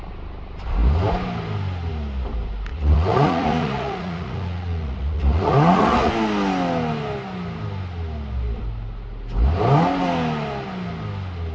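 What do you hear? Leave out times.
Toyota GR86's 2.4-litre flat-four on its factory exhaust. It runs a steady fast idle just after a cold start.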